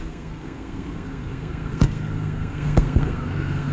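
A pencil rubbed across the surface of an inflated rubber playground ball, making a low, steady rubbing drone that builds over the first second. Three sharp taps come on the ball: one about two seconds in and two close together around three seconds.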